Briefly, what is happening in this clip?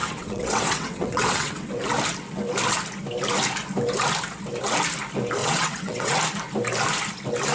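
Consul CWL16AB top-load washing machine in its wash agitation: the agitator drives back and forth through a full tub of soapy water and clothes, making an even, steady rhythm of water swishes, one with each stroke.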